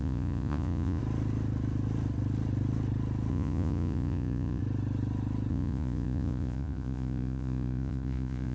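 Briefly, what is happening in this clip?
Jinling 250cc ATV engine running steadily while the quad is ridden along, its note holding even with little revving.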